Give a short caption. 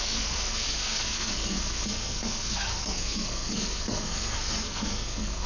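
Garlic sauce sizzling in a hot wok on a gas burner while a steel ladle stirs it, knocking and scraping against the wok several times.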